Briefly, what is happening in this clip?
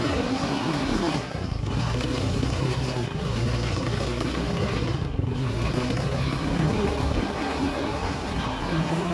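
Sand buggy engine running while driving over sand, its pitch rising and falling with the throttle, under a steady rushing noise.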